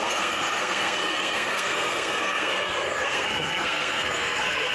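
Propane gas torch burning steadily with an even rushing noise, used to shrink the heat-shrink sleeves of a medium-voltage XLPE cable joint.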